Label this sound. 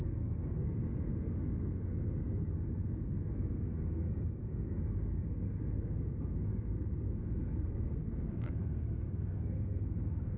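jet airliner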